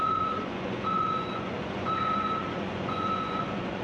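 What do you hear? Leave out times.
Semi truck reversing.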